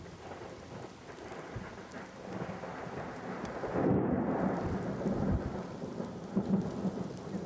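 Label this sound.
thunderstorm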